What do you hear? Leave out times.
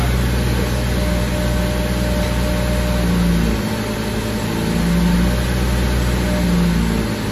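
BMW 540i's turbocharged 3.0-litre inline-six idling steadily, heard from inside the cabin.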